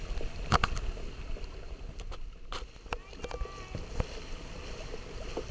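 Water splashing and sloshing around an inflatable kayak on choppy sea, with scattered sharp knocks and splashes. Wind rumbles on the microphone underneath.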